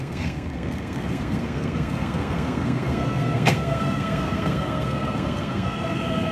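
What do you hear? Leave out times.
Taiwan Railways Puyuma tilting electric multiple unit running into a station along the platform.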